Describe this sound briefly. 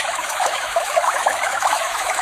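Small mountain stream burbling steadily, a continuous trickling rush of water with no low rumble.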